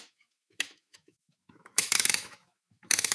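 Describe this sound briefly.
Scattered clicks, knocks and scrapes of a screwdriver and the plastic housing of a Lifelong mixer grinder being handled and unscrewed as it is taken apart.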